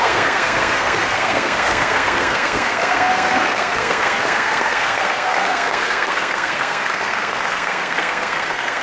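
Audience in a recital hall applauding steadily at the end of a vocal performance, easing off slightly toward the end.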